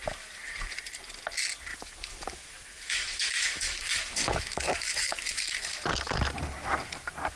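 Scattered sharp clicks, clacks and knocks of a player moving with airsoft gear: footsteps and kit rattling. It is sparse at first and busier after about three seconds, with a heavy knock about six seconds in as the loudest sound.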